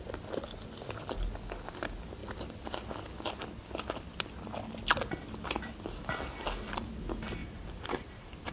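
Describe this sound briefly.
Close-miked eating sounds: chewing mouthfuls of noodles, with many short, sharp mouth clicks and smacks, a few of them much louder than the rest.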